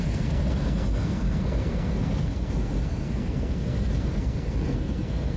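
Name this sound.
freight train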